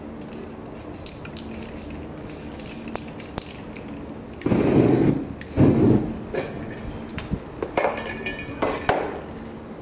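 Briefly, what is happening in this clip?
Aerosol spray paint cans handled and sprayed during stencil painting.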